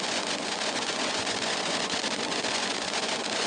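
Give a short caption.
Ground pyrotechnic fountain spraying a stream of silver sparks.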